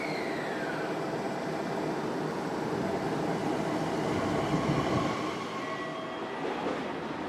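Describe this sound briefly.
JR Kyushu KiHa 66/67 diesel railcar coming in.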